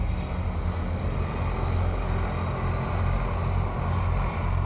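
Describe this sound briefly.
Quad bikes (ATVs) running in the distance: a steady low engine rumble.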